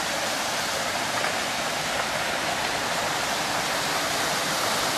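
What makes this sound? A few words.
stream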